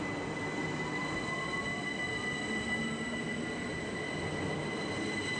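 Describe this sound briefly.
Southern Class 377 Electrostar electric multiple unit pulling away from a station platform. Its traction motors give a whine that climbs steadily in pitch as it gathers speed, over continuous wheel and rail rumble.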